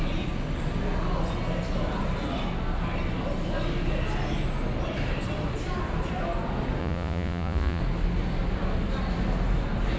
in the Station hall, Station broadcast messages, Sony PCM D50 + Soundman OKM II